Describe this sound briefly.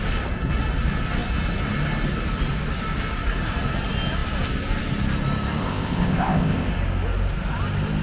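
City street ambience dominated by the steady low rumble of road traffic, with passersby talking and a few sharp clicks.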